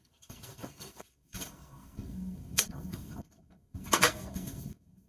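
Handling sounds at an ironing board: a steam iron moved over fabric and lifted, fabric rustling, and a few sharp knocks, the loudest about four seconds in as the iron is set down on the board.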